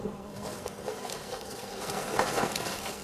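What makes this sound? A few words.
insect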